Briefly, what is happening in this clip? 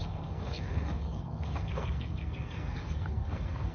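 Outdoor ambience: a low wind rumble on the microphone, with short bird calls and the light rustle of footsteps on grass.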